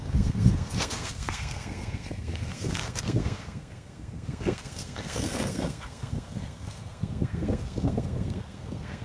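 Footsteps crunching irregularly on icy, crusted snow, with wind buffeting the microphone.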